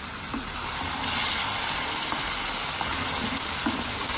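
Chopped onions, ginger and roughly blended pepper sizzling in hot vegetable oil in a frying pan, with a few light knocks of a wooden spoon stirring them. The sizzle grows louder about a second in as the pepper is worked into the oil.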